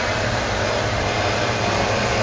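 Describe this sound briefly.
3W16-10 agricultural spraying drone's propellers and electric motors running in flight.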